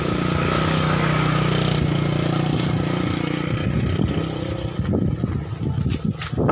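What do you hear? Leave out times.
A motor vehicle engine, most like a passing motorcycle or car, running steadily.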